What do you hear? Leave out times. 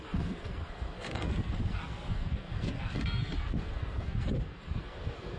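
Wind rumbling on the microphone while a small spade digs and scrapes into grassy soil, with a metal detector's steady high beeping tones in the later part.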